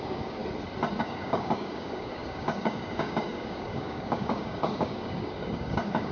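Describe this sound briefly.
JR West 323 series electric train passing close by, its wheels clicking over the rail joints in a steady clickety-clack over a running rumble.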